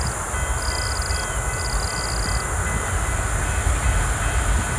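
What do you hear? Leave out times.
Steady high buzzing of insects, with wind rumbling on the microphone and a few short bird chirps.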